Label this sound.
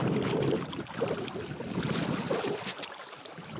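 wading in water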